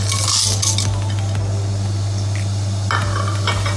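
Whole spices tipped from a glass bowl into a steel pressure cooker, clinking and rattling against the metal, with a louder clatter about half a second in and a few more clicks about three seconds in.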